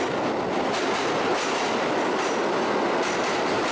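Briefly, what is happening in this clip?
Kawasaki-built R68A subway train pulling into an underground station, a loud steady rumble of wheels on rail with rapid clicking over the rail joints as the cars pass.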